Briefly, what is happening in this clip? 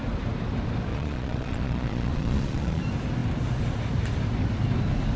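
Steady low rumble of city street traffic, with no distinct single vehicle standing out.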